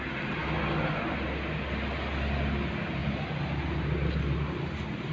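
A motor engine running steadily under a broad hiss, swelling about half a second in and easing off near the end.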